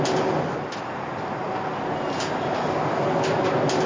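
Bridge inspection device running steadily as its platform is lowered beneath the bridge deck: a continuous mechanical rumble with a faint hum and a few light clicks.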